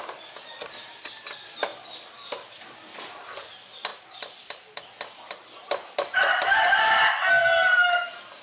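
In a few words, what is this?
rooster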